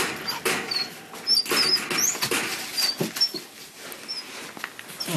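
Puppy whimpering in a series of short, high-pitched squeaks, amid clicks and rustling from the wire crate and its bedding.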